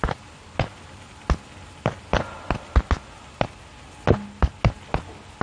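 A run of about fifteen sharp, irregular taps and clicks, the loudest about four seconds in, like fingers or a hard object tapping close to the microphone.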